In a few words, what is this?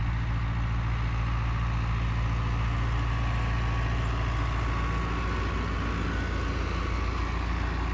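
tractor engine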